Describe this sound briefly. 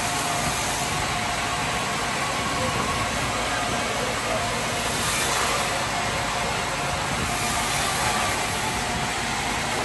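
Sawmill machinery running steadily: a constant mechanical drone with a few faint steady tones through it.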